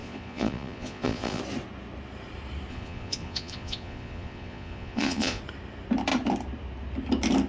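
Small makeup tubes and containers being handled and sorted, giving scattered sharp clicks and short clatters, loudest in three clusters from about five seconds in.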